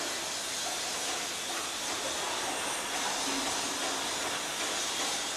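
Steady rushing hiss with no distinct tones or rhythm.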